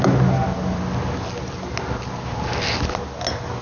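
A few faint, sharp metallic clicks, about four spread through, as a wrench works the lock nut on a Vespa GTS mirror stem. A low steady hum fades out in the first second.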